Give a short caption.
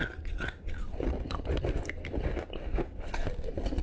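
Close-miked crunching and chewing of frozen ice: a dense, irregular run of crisp bites and crackles as the ice is broken up in the mouth.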